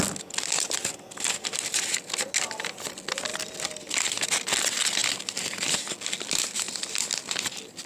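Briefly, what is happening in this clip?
Sheet of paper being folded and crumpled by hand, crackling and rustling irregularly throughout.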